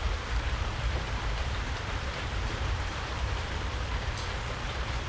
room window, Gojo Guest House Annex, Kyoto - nocturnal, rain
wooden house, tight arrangement of roofs, a bit steeply area